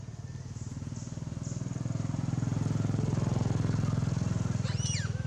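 A motor vehicle engine, likely a motorbike, passing: a steady low hum that grows louder toward the middle and then fades. Two short high-pitched calls sound near the end.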